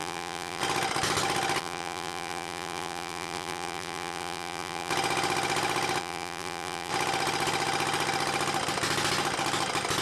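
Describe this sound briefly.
Lister Petter AB1 single-cylinder air-cooled diesel hand-cranked for a cold start. First come a few scattered clicks and knocks.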